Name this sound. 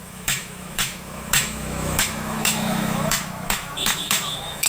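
metal tapping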